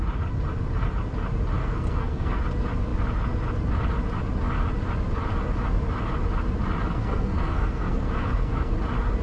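Cockpit noise of an Embraer E-190 in flight, a steady rush of airflow and turbofan engine rumble. Over it the windshield wipers swish back and forth in an even rhythm, about twice a second.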